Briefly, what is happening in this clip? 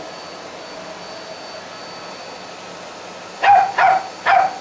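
West Highland white terrier barking at a vacuum cleaner: about thirty short, sharp barks, singly and in quick runs of two or three.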